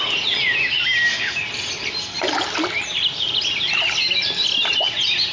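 Songbirds chirping steadily, a dense chorus of short high calls. A hooked common carp splashes and swirls at the surface close in, most clearly about two seconds in.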